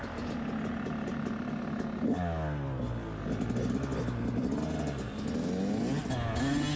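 2019 Yamaha YZ250's single-cylinder two-stroke engine under way, its pitch rising and falling several times as the throttle is opened and closed.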